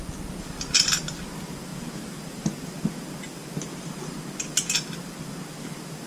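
Small metal engine hardware clinking and rattling as it is picked out of a plastic parts-organizer tray: a brief rattle about a second in, a few lone ticks, and another short rattle about five seconds in.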